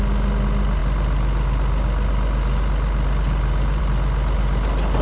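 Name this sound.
diesel engine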